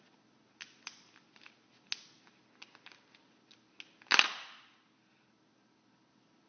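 Plastic wrapper of a Kinder Joy egg crinkling and tearing as it is peeled off by hand: scattered sharp crackles, then one loud crackling rip about four seconds in.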